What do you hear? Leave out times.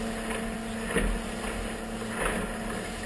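Motorboat engine running steadily under way.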